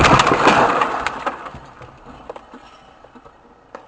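A car crashing right beside the dashcam car: a loud crash with a dense clatter of debris and spray striking the windshield and body, dying away over about two seconds. A couple of small sharp clicks follow near the end.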